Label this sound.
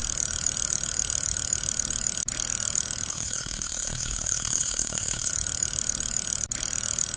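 fidget spinner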